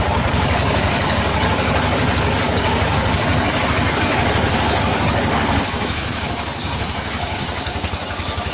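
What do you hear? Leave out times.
Diesel engine running steadily to drive a sawmill band saw as it cuts through a log.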